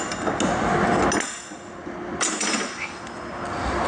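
Sharp metal clacks and clinks of a fold-out chain lashing bracket in a trailer floor being flipped and dropped back into its steel floor pocket, several knocks spread over the first few seconds.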